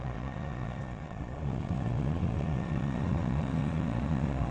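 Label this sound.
motorcycle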